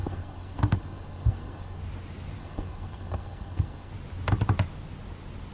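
Computer mouse clicks, a close pair about half a second in, a few scattered single clicks, and a quick run of clicks near the end as a file is double-clicked open, over a steady low hum.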